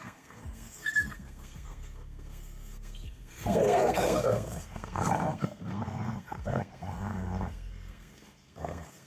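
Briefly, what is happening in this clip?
Street dogs wrestling in a rough play-fight, growling in irregular bursts.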